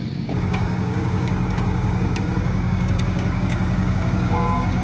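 A vehicle engine idling steadily, with a few faint clicks over it.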